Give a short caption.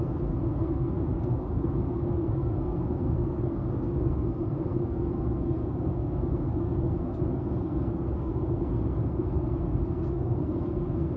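Steady cabin noise of a Boeing 737-800 airliner in flight: rushing airflow and engine drone with a strong low hum, unchanging throughout.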